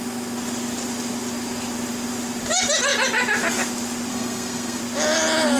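A short giggle-like burst of laughter, a quick run of pulses falling in pitch, about three seconds in, over a steady low hum.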